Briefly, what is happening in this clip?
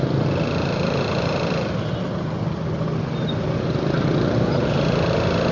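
Motorcycle engines running at low speed and idling in jammed traffic: the rider's own bike and the motorbikes and cars packed around it make a steady hum. A higher-pitched tone comes and goes several times over it.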